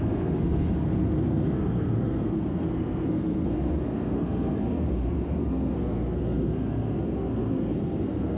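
MBTA Silver Line articulated bus heard from inside the cabin while driving: a steady low engine and road rumble.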